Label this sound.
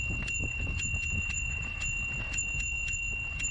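bicycle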